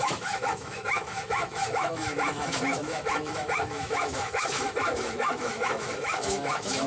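Steady rhythmic rasping strokes, about four a second, like something being scraped or sawn by hand.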